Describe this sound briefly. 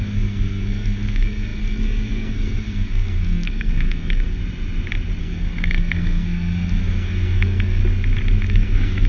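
Jeep Wrangler driving on a snow-covered road, heard from a camera mounted outside on the front of the vehicle: a steady low engine hum with tyre and wind noise and scattered light clicks.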